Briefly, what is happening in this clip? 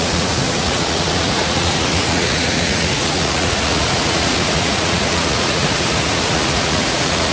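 Waterfall pouring steadily: a constant, even rush of falling water with no breaks.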